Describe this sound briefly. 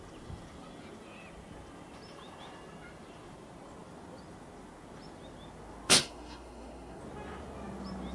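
A single sharp shot from a Logun Solo PCP air rifle.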